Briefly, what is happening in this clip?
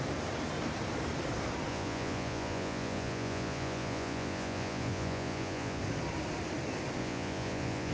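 River rapids rushing steadily over rock ledges in small cascades.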